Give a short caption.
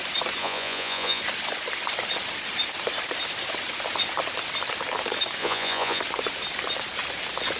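Heavy rain falling steadily, with many separate close drop hits, and a faint high chirp repeating all through.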